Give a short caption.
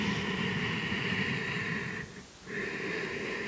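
Ujjayi breathing.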